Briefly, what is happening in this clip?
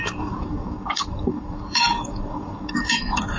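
Stainless steel fork and spoon clinking and scraping against a metal plate, with soft chewing between. Several sharp clinks ring briefly.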